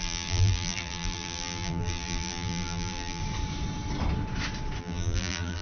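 Inside an Irisbus Cristalis ETB 18 trolleybus on the move: a low running rumble, with a loud steady hiss and a thin steady tone for about five and a half seconds. The hiss drops out briefly about two seconds in.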